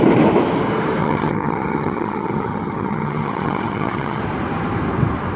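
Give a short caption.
Electric train running on the track.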